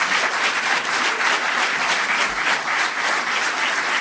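Audience applauding: many people clapping at once in a steady stream of hand claps.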